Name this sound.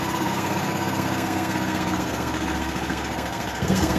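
generator engine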